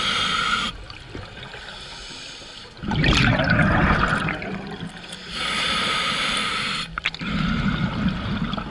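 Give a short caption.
Scuba diver breathing through a regulator underwater: a hissing inhale.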